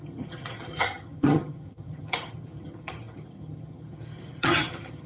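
Small plastic paint bottles clicking and knocking as they are handled in a wire rack and set down on a countertop: a few sharp taps, the loudest about one and a half seconds in, and another short knock near the end.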